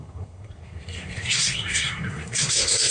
Sound effects > Animals
Parrots - Budgerigar; Small Flock Chirping and Flapping Wings.
Recorded with an LG Stylus 2022 at Wild Georgia Safari Park in Aline, Georgia. A small flock of budgies, known colloquially as parakeets, chirp and flutter. These small Australian birds are one of the most commonly-kept pet birds.